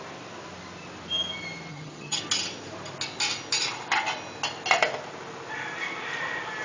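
Metal lid clinking and clattering as it is fitted onto a stainless steel cooking pot: about ten sharp metallic clinks in quick succession over two and a half seconds.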